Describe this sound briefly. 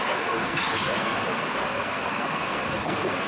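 Fire-ground noise: a fire engine's engine running steadily to drive its pump, with hissing from water spray and steam on the burning roof.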